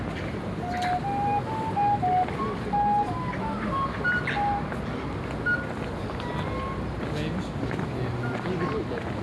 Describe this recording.
Binaural recording of following a trail of a mysterious flute player in the Nantes Botanic Garden, Sony PCM-D100, Soundman OKM